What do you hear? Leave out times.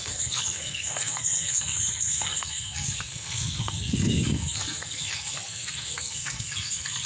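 Outdoor ambience of many small birds chirping in a dense, steady chorus of short repeated calls.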